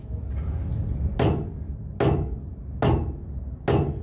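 Rubber mallet striking the end of a black ABS sewer pipe four times, a sharp blow a little under a second apart. Each blow drives the pipe a little further inside an old, collapsing Orangeburg sewer line.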